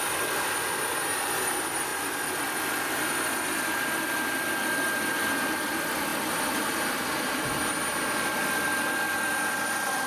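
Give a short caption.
Giant radio-controlled Kamov Ka-32A model helicopter with coaxial twin rotors in flight: a steady high whine over continuous rotor noise.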